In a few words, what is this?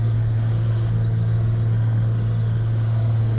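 light aircraft engine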